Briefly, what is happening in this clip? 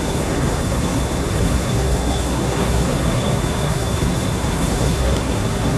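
Steady, dense rumbling noise with a thin, high steady whine running through it, like a distant engine drone.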